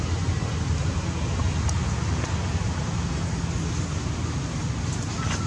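Steady low background rumble with a hiss over it, unbroken throughout, with a few faint ticks.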